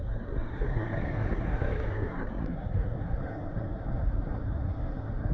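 Royal Enfield Shotgun 650's parallel-twin engine running steadily at city riding speed, heard from the rider's seat, with a steady rush of wind and road noise.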